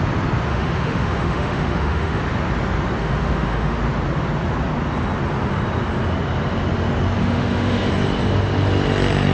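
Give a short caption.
Steady road traffic noise from motorbikes and cars streaming along a wide multi-lane city road.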